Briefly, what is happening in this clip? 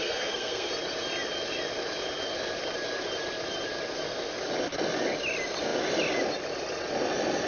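Radio-controlled hydraulic dump truck raising its tipper bed.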